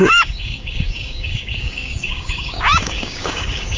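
A small bird giving harsh rising squawks, once right at the start and again about three seconds in, with faint rapid chirping between; the calls of a bird just caught on a glue stick and being held.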